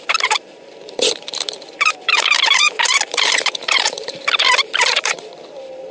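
Sheet of printed adhesive vinyl rustling and scraping as it is lifted, slid and pressed flat on a plastic paper-trimmer base, in several short scratchy bursts.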